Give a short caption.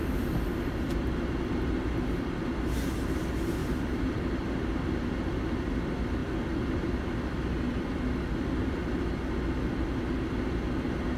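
Steady low rumble and hum inside a car's cabin, with the car stopped in traffic and its engine idling. A few faint hisses come and go.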